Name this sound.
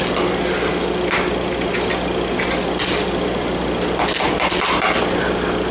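knife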